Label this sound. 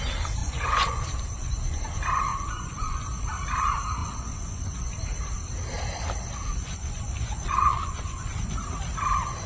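birds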